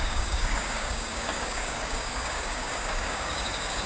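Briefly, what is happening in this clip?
Insects, crickets among them, chirping steadily in a quiet outdoor setting.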